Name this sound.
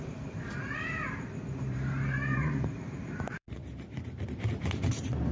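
animal; crayon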